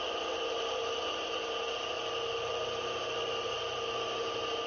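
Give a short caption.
Electric motor of a kite-line winding machine running steadily, winding line onto the spool, with a constant whine.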